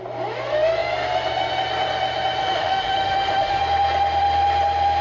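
Singer Heavy Duty sewing machine's motor spinning up with a rising whine in the first second, then running at a steady high speed.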